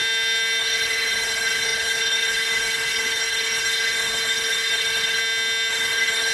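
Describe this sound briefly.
Steady whining hum of an electric motor running, one pitch with many overtones and a faint hiss over it.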